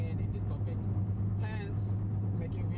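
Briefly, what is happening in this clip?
Steady low drone of a car's engine and road noise inside the cabin while driving in rain, loud enough to bury a voice.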